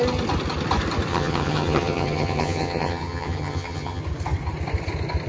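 Small farm-vehicle diesel engine idling steadily with a rapid, even firing beat, and one sharp knock about one and a half seconds in.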